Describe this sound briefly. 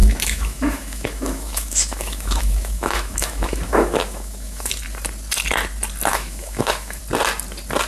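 Close-miked eating: crunchy bites and chewing with sharp clicks and crackles, broken by a few dull low thumps.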